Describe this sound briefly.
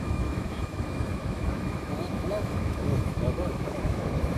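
Distant fireworks display heard as a continuous low, uneven rumble of bursts.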